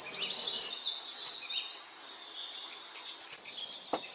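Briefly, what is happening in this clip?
Many small birds chirping and twittering in a dense chorus of quick, high notes, some in rapid trills.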